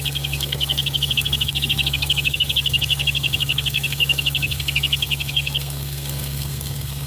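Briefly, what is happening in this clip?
Juvenile white-rumped shama (murai batu) singing in short phrases of quick sweeping notes and buzzy rattles.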